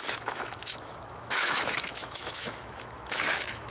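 Sneakers stepping on a model car's cardboard box and plastic packaging over gravel. The cardboard and plastic crunch and crackle in several separate bursts, the loudest about one and a half seconds in.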